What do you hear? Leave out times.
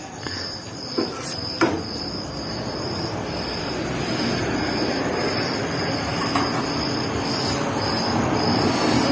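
Insect chirping in a steady, evenly pulsing rhythm.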